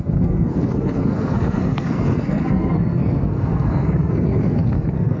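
Wind buffeting the microphone of a camera mounted on the car's hood, with road and tyre noise from the car at highway speed, dotted with frequent small crackles and knocks. A thin, wavering high whine sits above it.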